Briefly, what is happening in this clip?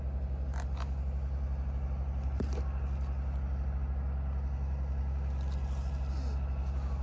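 A steady low engine drone with a fast, even pulse runs throughout.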